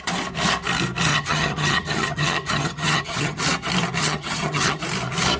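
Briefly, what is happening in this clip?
Hand saw cutting ebony in quick, even strokes.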